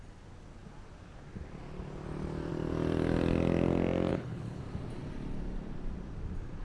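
A motor vehicle's engine revving up close by, its note climbing for about two seconds before cutting off abruptly, over the gusty rumble of wind buffeting the microphone.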